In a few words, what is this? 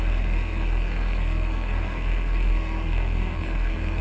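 backup alarm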